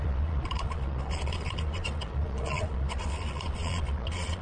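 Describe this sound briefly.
Wood fire crackling in a titanium Firebox stove.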